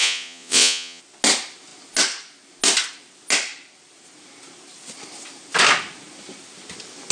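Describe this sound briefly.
Hands slapping and patting soda bread dough into a loaf.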